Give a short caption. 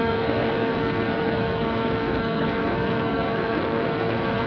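Steady whine of a small electric plane's Turnigy brushless motor and propeller, one even tone with a stack of overtones under a hiss. It is picked up over the plane's analog 5.8 GHz video link.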